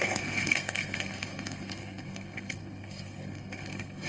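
Two sharp knocks about half a second apart within the first second, over a faint, steady low hum.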